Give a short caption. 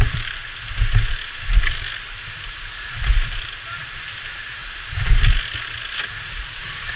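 Honda XL500S single-cylinder four-stroke dual-sport bike climbing a rough, muddy trail, heard through a handlebar-mounted action-camera case: a steady muffled drone with about a dozen heavy low thumps at irregular intervals as the bike jolts over rocks and ruts.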